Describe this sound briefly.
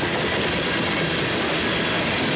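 Loaded coal hopper cars of a freight train rolling past close by: a steady, loud rumble and rattle of steel wheels on the rails, with thin high squealing tones from the wheels running under it.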